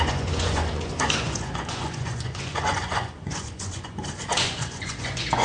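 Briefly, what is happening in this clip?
Stone pestle grinding and knocking in a stone mortar (cobek and ulekan), crushing chillies into a wet paste: irregular scraping strokes and knocks of stone on stone.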